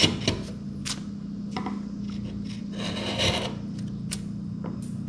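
Bench chisel paring waste from the floor of a dado in a wooden board, bevel down: a few light clicks near the start, then intermittent scraping and shaving of the blade across the wood.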